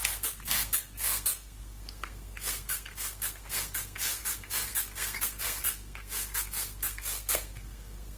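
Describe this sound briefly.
Plastic trigger spray bottle spritzing water onto wet hair.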